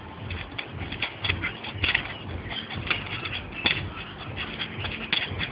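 Staffordshire bull terrier playing with a soccer ball on grass: irregular scuffs, scrapes and knocks of the ball and its paws as it pushes the ball along, with a few sharper knocks.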